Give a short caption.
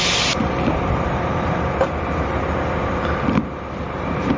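Water from a garden hose running into a plastic liquid-fertilizer tank on a planter.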